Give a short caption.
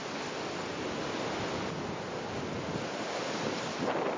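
Typhoon wind and driving rain making a loud, steady rushing noise.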